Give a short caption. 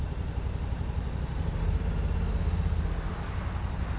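Yamaha FZ-07's parallel-twin engine under way, pulling up in pitch through several accelerations, over heavy low wind rumble on the microphone.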